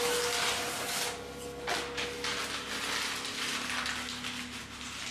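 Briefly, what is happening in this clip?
Paper torn from a book and crumpled by hand: dense rustling and crackling.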